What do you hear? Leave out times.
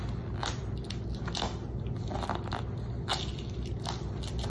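Tegaderm transparent film dressing being slowly peeled off by nitrile-gloved fingers: scattered small crackles and clicks of the adhesive film and plastic, over a steady low hum.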